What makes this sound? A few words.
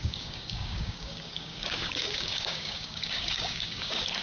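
fish splash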